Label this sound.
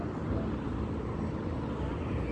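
vehicle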